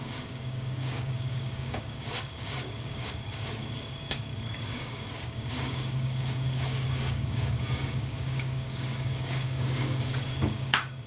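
A lather-loaded shaving brush being worked over a week's stubble, making soft, irregular squishy brushing strokes over a low steady hum. There is a sharper light knock near the end.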